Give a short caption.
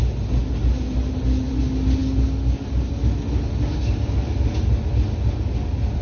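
LVS-86K articulated tram heard from inside while under way: a steady loud rumble of the wheels and running gear on the rails.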